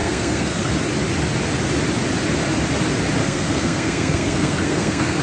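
Steady rush of a waterfall: an even, unbroken noise of falling water, strongest in the low-middle range.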